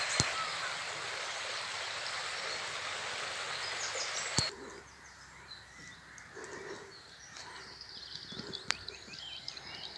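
A small stream running with a steady rushing hiss, which cuts off abruptly about four and a half seconds in. After that a quieter open-air background with small birds chirping faintly.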